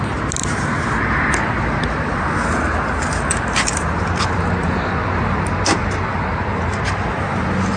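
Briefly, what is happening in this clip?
Car keys jangling in a hand, a few sharp metallic ticks spread through, over a steady low hum of vehicle noise.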